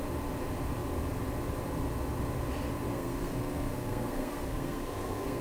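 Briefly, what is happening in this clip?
Steady, unchanging hum with hiss at a constant loudness, with no distinct events.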